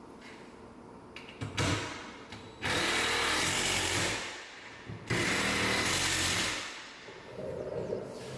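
Cordless drill driving screws into a 2x4 wooden frame: a short burst about one and a half seconds in, then two long runs of about a second and a half each, each tailing off as the screw goes home.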